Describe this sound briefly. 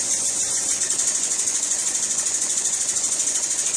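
Small acrylic single-cylinder compressed-air engine running, a rapid, steady mechanical clatter with a hiss of air.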